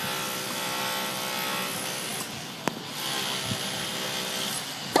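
Steady motor hum with a single sharp knock about three seconds in and a short, louder burst near the end.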